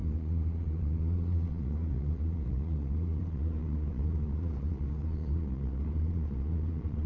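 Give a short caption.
Steady low rumble inside the cabin of an Airbus A319 airliner: engine and airflow noise, even throughout.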